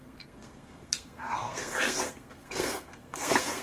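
Close-miked mouth sounds of eating noodles with chopsticks: a sharp click just after a second in, then three short noisy bursts of eating.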